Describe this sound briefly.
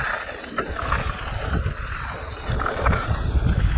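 Wind rumble on the camera microphone and tyre noise over a gravel and dirt trail as an electric mountain bike rides downhill at speed, with short knocks and rattles from the bike over bumps.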